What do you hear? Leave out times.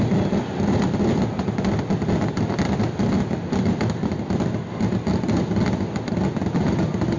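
Temple festival fireworks display: a dense, unbroken barrage of firework explosions merging into a loud, continuous rumble.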